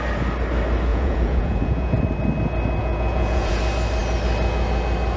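Class 57 diesel locomotive standing at the platform with its engine idling: a steady low rumble, with a thin steady high whine from about one and a half seconds in.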